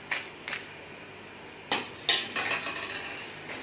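Metal kitchen tongs clicking against a plastic plate as fried sausage rolls are set down, then a sharp knock about two seconds in and a short clatter with brief ringing as the tongs are laid against the metal wok and strainer.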